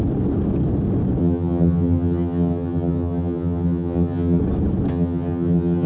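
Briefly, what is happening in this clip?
Cabin noise inside an Airbus A340-300 rolling on the runway, heard from a window seat over the wing: its four CFM56 turbofan engines and the rolling of the wheels make a steady low rumble.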